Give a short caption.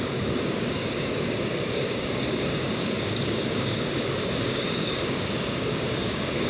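Lockheed L-1011 TriStar's Rolls-Royce RB211 turbofans running at taxi power as the airliner rolls past, a steady jet rumble.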